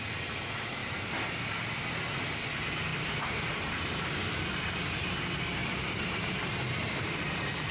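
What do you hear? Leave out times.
A steady low hum and hiss of room noise.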